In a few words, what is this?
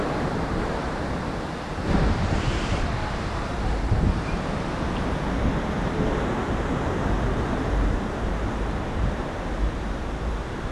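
wind and waves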